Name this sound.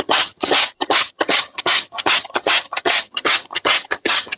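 spray bottle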